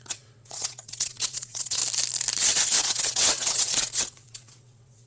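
A foil trading card pack wrapper being torn open and crinkled by hand. Scattered clicks lead into a dense crackle lasting about three seconds that is loudest in the middle and stops suddenly about three and a half seconds in.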